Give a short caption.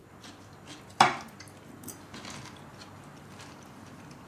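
A sharp knock.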